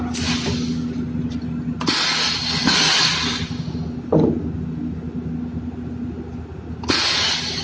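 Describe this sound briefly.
Pneumatic cable-cutting press working: several bursts of compressed-air hiss from its air cylinder as the blade strokes through a heavy power cable and returns.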